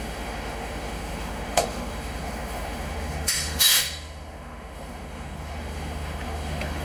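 A metal spoon knocks against a stainless steel saucepan of wet milk curds: a light clink just under two seconds in, then a louder clatter at about three and a half seconds, over a steady low hum.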